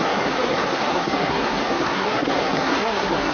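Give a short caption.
Small creek trickling and splashing over a rock ledge into a pool.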